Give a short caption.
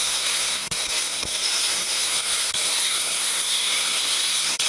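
Electric angle grinder running continuously at full speed, its disc grinding a small piece of sheet steel, with a steady motor whine under the harsh grinding noise.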